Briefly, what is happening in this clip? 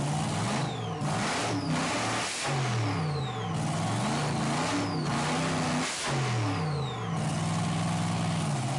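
Top Methanol dragster's freshly rebuilt methanol-burning V8 running.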